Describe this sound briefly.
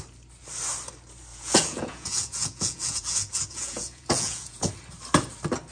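Gloved hands kneading and squeezing a soft flour-and-water dough in a metal mixing bowl: irregular soft squishes and rubbing, with sharp knocks now and then as hand or bowl strikes the metal.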